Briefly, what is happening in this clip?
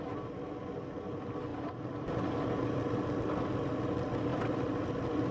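Bench buffer motor running steadily.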